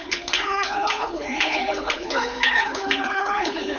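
A group of women clapping their hands in a steady rhythm, about three claps a second, while their voices carry on a devotional bhajan (Hindu hymn).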